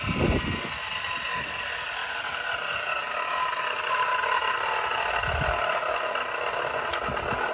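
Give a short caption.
A few sharp knocks.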